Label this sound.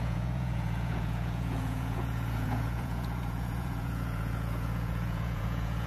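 excavator engine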